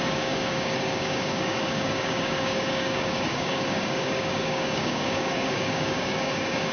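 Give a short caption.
DMG Gildemeister Twin 65 CNC lathe running: a steady whir with a constant mid-pitched tone and no pauses.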